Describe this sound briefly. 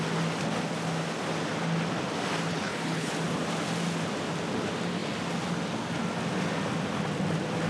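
Outboard motors on passing center-console boats running at speed, a steady drone over the rush of hulls and spray through choppy waves, with wind on the microphone.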